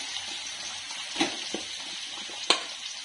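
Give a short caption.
Chilli-and-turmeric-marinated fish pieces frying in hot oil with sliced onion in a steel kadai.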